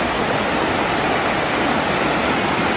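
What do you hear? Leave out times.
Mountain creek rapids rushing over rock ledges and boulders, making a steady, even sound of running water.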